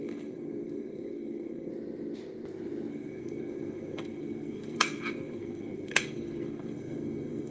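Pot of vegetable broth simmering, with liquid squishing and dripping over a steady low hum. Two sharp clinks of a metal spoon against the enamelled pot come about four and a half seconds in and a second later.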